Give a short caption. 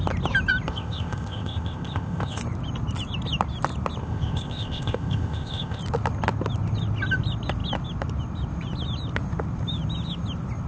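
Flock of six-week-old chicks peeping constantly, a stream of short high falling notes, while they feed. Scattered sharp clicks run through it, beaks pecking at the plastic lettuce bowl.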